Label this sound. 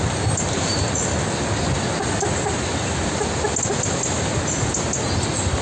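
chicken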